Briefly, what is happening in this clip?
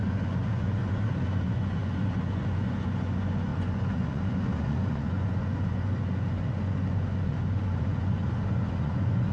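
Single-engine light aircraft's piston engine and propeller running steadily, heard from inside the cabin, with a low, even drone on approach to land.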